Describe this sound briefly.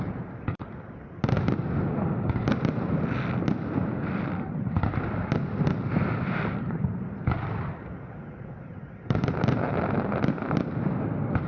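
Festive fireworks display: a dense run of sharp bangs over a continuous rumble.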